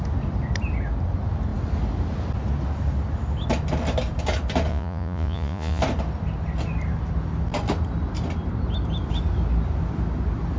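Metal griddle trays being set down and shifted on the steel top of a portable wood stove: a run of clanks and knocks in the middle, over a steady low rumble.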